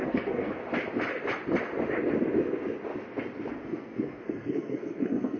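Double-stack intermodal freight train rolling past: a steady rumble of cars on the rails with irregular wheel clatter.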